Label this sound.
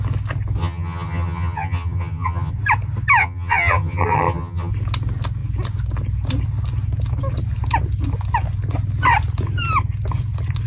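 puppy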